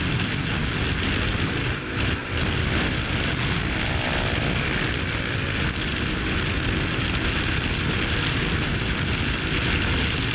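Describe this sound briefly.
Ducati Hypermotard's L-twin engine running hard at highway speed, with wind and road rush over the microphone.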